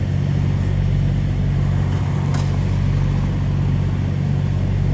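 A vehicle engine running at a steady idle, a low even hum heard from inside the cabin, with a single short click about two and a half seconds in.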